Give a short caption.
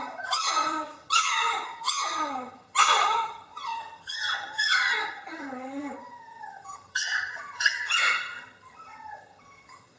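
Three-week-old Jamthund (Swedish Elkhound) puppies crying.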